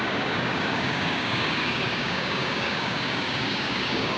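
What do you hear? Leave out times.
Freight train of high-sided open wagons, hauled by an E.655 electric locomotive, running past at speed.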